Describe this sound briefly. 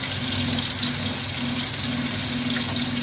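Float dough (Trinidad fried bake) deep-frying in hot oil, a steady sizzle with a low steady hum underneath.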